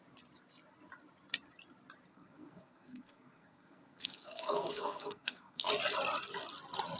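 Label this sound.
water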